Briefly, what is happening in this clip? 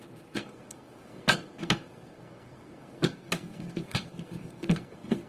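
Irregular small clicks and taps of a screwdriver working the screws out of an Epson HX-20's LCD module, the tip knocking on the plastic case and the small metal screws being handled and set down.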